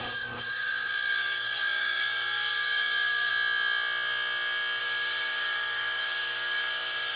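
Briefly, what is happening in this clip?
An electric lapidary grinding wheel runs with a steady whine while a wet slab of labradorite is pressed against its edge, grinding the stone down toward a marked cabochon outline.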